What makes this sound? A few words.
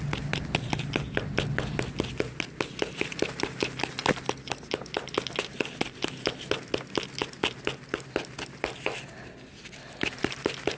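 hammer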